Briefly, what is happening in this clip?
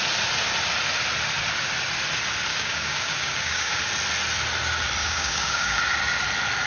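OO gauge model trains running on the track.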